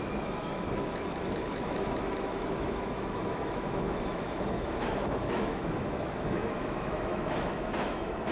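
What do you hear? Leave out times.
Vintage R33 and R36 New York subway train running into an underground station.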